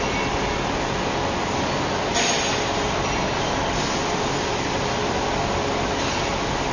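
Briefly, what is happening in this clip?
Steady mechanical running noise of a CNC machine and workshop machinery, a constant hum with a few steady tones.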